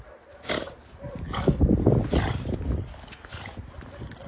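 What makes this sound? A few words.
dog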